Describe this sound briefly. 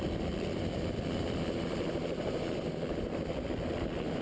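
Helicopter cabin noise in flight: a steady drone with a strong low hum and a fainter high whine.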